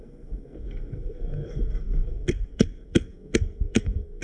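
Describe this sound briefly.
Krytac MK18 airsoft rifle with a Wolverine HPA engine firing single shots as sharp cracks, in spaced groups.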